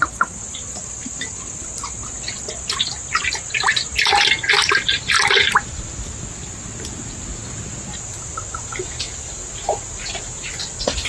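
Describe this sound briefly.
Outdoor ambience with a steady high hiss and three short bursts of bird calls.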